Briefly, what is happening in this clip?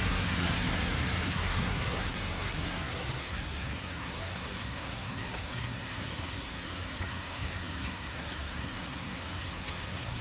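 Steady rain falling.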